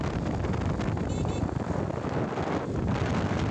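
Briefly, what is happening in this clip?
Loud, steady wind buffeting the microphone, a dense rumbling hiss with no break.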